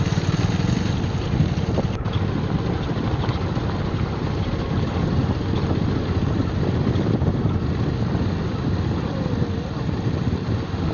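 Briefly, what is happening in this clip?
Motorcycle running at low speed on a rough dirt road, heard from the riding bike itself: steady engine noise mixed with wind rushing over the microphone.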